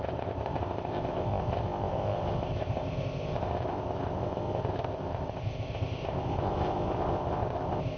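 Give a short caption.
Motor scooter riding slowly in street traffic: its small engine runs steadily, its pitch rising and falling slightly with the throttle, over a continuous noisy rush.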